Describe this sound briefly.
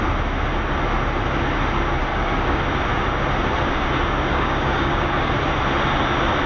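Steady road and engine noise heard inside a car cruising on a highway: a low rumble with tyre hiss over it.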